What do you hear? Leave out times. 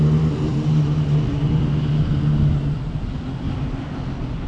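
Street traffic sound.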